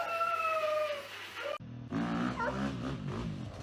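A drawn-out, wavering animal call for the first couple of seconds. Then it cuts suddenly to a dirt bike's engine revving up and down.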